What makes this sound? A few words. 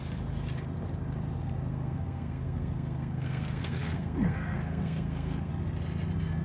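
rag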